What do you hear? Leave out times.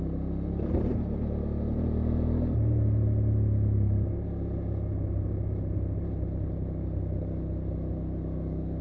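Honda XL750 Transalp's 755 cc parallel-twin engine running under way on a gravel road. Its note rises steadily as the bike accelerates.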